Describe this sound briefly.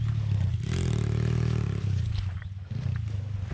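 Pit bike's single-cylinder four-stroke 140 cc engine running at low revs, its pitch rising and falling a little, with a few clicks and knocks over it.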